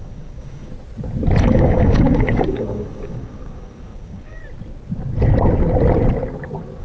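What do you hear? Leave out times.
Scuba diver breathing through a regulator underwater.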